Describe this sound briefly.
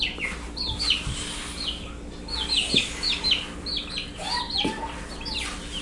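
Chickens calling: a steady run of quick, high, falling peeps, with a hen's lower call breaking in a few times.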